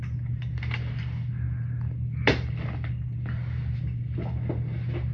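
Handling noise from an AR pistol being moved and set aside: one sharp click about two seconds in and a few faint taps and rustles, over a steady low hum.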